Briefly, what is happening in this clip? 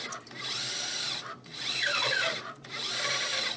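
RCA-10 corrosion scanner's drive motor moving the ultrasonic probe carriage along its rail over a steel pipe during a scan.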